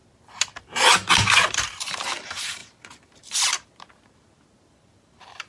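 Sliding-blade paper trimmer cutting a sheet of patterned paper: a short click, then about a second of rasping as the blade slides down the track through the paper, and a shorter rasp about three and a half seconds in.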